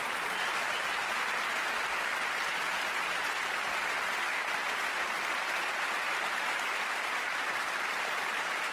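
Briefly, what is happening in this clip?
Large concert-hall audience applauding, a dense steady clapping that swells up at once and holds.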